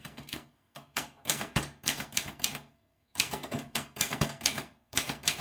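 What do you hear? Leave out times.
Remington Rand Model 5 portable manual typewriter being typed on: quick runs of key strikes, the typebars clacking against the platen, broken by short pauses.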